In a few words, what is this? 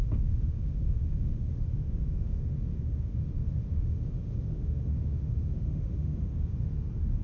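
wind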